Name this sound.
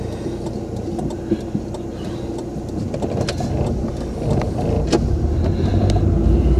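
car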